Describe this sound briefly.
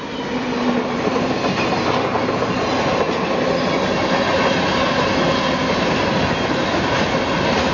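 Union Pacific Big Boy 4014's steam chime whistle blowing a series of long blasts as the locomotive approaches.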